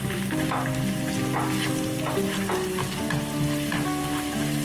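Garlic paste and whole spices sizzling in hot oil in a nonstick wok. A plastic spatula stirs and scrapes across the pan several times.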